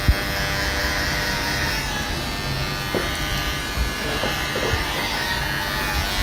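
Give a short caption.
Electric pet grooming clippers buzzing steadily on a Shih Tzu's coat, with occasional low knocks.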